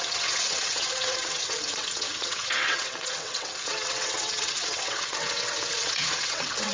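A thin sauce of garlic, onion, oyster sauce and sugar sizzling in a nonstick wok while a wooden spatula stirs it, with a couple of light taps of the spatula against the pan.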